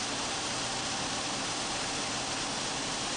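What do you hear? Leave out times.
Old furnace squirrel-cage blower fan running on high speed.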